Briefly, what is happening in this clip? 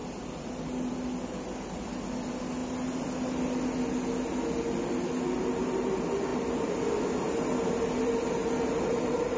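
Madrid Metro underground train standing at the platform with a steady low hum.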